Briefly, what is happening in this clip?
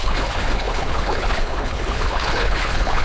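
Water sloshing and wind around a sailing yacht, with wind buffeting the microphone as a low rumble.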